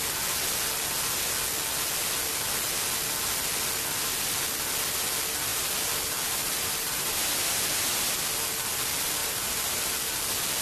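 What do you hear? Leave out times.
Loud, steady static hiss, brightest in the treble, with a faint steady hum tone underneath.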